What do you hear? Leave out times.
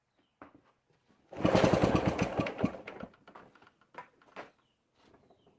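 The two-stroke engine of a 1951 Homelite model DC generator is pull-started with the choke backed off.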